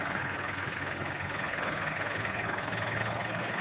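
GE H80 free-turbine turboprop engine of a DHC-3 Otter running just after its start, heard inside the cockpit: a steady high turbine whine over a low drone, growing slightly louder.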